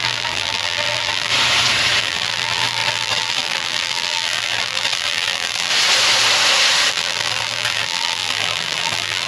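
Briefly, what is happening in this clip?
Garden hose spray nozzle washing the green fan shroud of a Porsche 911 engine.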